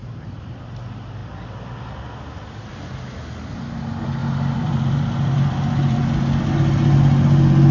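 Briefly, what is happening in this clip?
Classic open-top sports cars driving past one after another.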